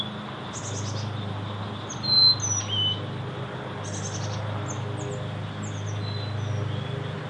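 Carolina chickadees calling: short, high, thin chirps, some sliding quickly down, mixed with buzzy notes. They are loudest near the start and again about two and a half seconds in, then thin out to fainter chirps.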